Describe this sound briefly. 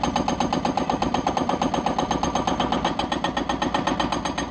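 Hydraulic rock breaker on a Hyundai crawler excavator hammering an overhanging rock face, a rapid, steady stream of blows.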